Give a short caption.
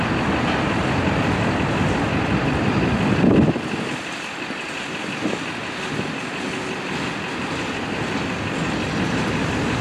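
Freight train's covered hopper and tank cars rolling past, a steady rumble and rattle of wheels on rail.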